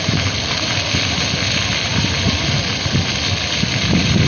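Fountain water jets spraying and splashing: a steady hiss, with a few low bumps near the end.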